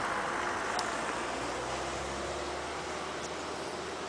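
Road traffic passing nearby: a steady rush of tyre and engine noise, with a low engine hum coming in partway through.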